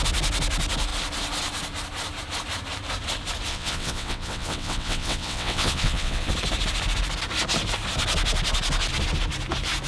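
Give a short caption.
Soft-bristle detailing brush scrubbing cleaner into a textured vinyl console armrest: rapid, scratchy back-and-forth bristle strokes that work the cleaner into a lather.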